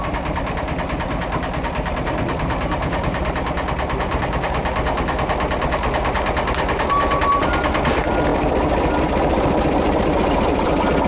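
Small diesel engine of a narrow-gauge locomotive running with a fast, even chug, growing steadily louder. A short high squeak comes about seven seconds in.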